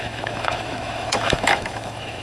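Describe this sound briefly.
Clicks and taps from fishing gear being handled: a spinning reel on the rod and tackle being worked by hand.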